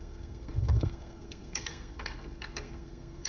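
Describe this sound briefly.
Metal wrenches clicking against the shift rod coupling nut of an outboard lower unit as the nut is backed off: a scattering of short, light metallic clicks.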